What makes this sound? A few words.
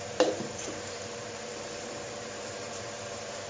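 mixer grinder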